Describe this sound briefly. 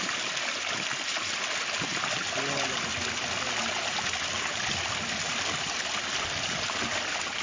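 Water running steadily.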